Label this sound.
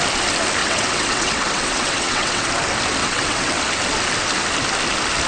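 river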